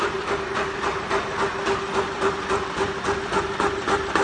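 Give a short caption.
Horizontal boring machine cutting a large steel workpiece, running with a steady mechanical hum.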